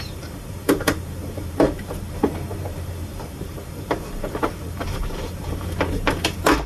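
Screwdriver driving a screw into the plastic base of a Technics SL-J110R turntable: scattered clicks and taps of tool and screw against the plastic, about eight in all, the loudest near the end.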